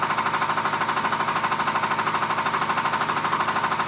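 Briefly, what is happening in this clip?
Diesel injector test bench running with an injector firing under test.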